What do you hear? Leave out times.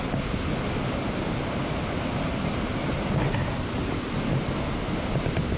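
Steady rushing noise of the Durango & Silverton narrow-gauge steam train running, heard from aboard, with wind on the microphone and a few brief knocks.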